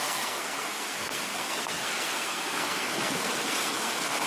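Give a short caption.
Sea surf washing steadily against a rocky shore, swelling slightly later on, with a few brief sharp clicks over it.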